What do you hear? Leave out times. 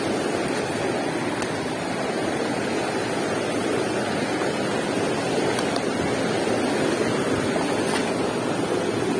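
Fast-flowing river water rushing steadily over rocks and through rapids.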